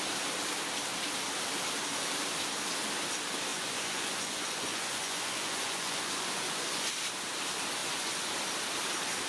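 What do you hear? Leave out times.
Steady rain, an even hiss that runs on without a break.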